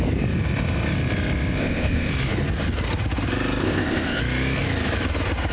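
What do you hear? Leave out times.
Honda CRF250L's single-cylinder four-stroke engine running under way, its revs rising and falling a few times with the throttle.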